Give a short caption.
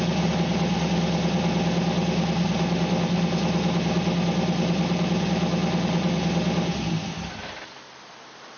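Chevrolet LS1 5.7-litre V8 in a Nissan 240SX running through a single 3-inch exhaust with one muffler.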